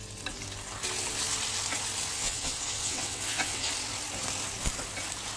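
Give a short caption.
Raw chicken strips sizzling as they fry with onions in a metal pan.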